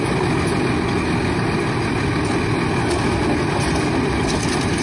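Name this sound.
garbage truck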